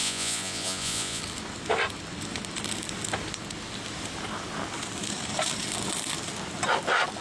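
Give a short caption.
Dry wood crackling and snapping, with irregular sharp cracks and a few louder snaps, as from a campfire or kindling being broken for it.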